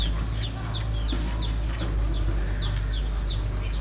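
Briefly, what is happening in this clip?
Birds chirping.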